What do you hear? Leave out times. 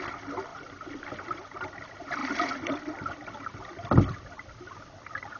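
Kayak paddle strokes.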